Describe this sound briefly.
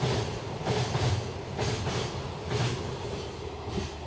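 Express container freight train hauled by an EF510 electric locomotive passing through at speed.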